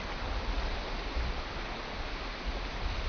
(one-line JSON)
{"title": "Guanshan Township, Taitung County - Walking along the stream", "date": "2014-09-07 11:13:00", "description": "Walking along the stream, Cicadas sound, Traffic Sound, Small towns", "latitude": "23.05", "longitude": "121.17", "altitude": "222", "timezone": "Asia/Taipei"}